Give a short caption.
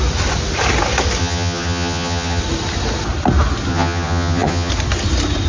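A few sharp knocks over a faint background.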